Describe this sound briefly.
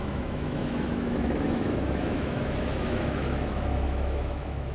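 Road traffic going by on the street.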